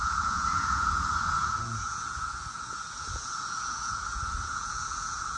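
Chorus of Brood X periodical cicadas: a steady, unbroken hum held at one pitch.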